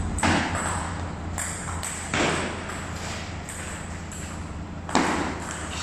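Table tennis ball striking paddle and table: four sharp clicks spaced unevenly, the loudest near the end, each echoing in a large bare hall.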